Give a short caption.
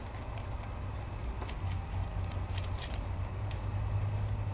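Scattered light clicks of aluminium AN hose-end fittings being handled and threaded together by hand, over a steady low hum.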